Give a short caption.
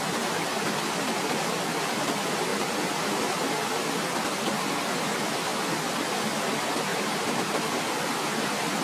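Waterfall rushing steadily: an even, unbroken wash of falling water that does not change.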